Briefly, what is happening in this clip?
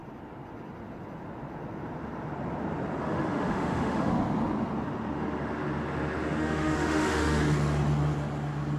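A car passing across in front.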